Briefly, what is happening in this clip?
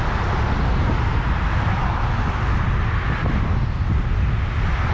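Steady wind rumble on the microphone of a bicycle-mounted camera, mixed with cars passing on wet asphalt.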